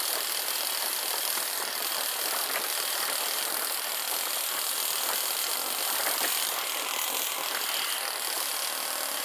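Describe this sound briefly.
Engine of an M6 Turbosawmill swing-blade sawmill revving up in several short bursts, the pitch rising and falling in each, and dropping back to a steady, quieter run between them.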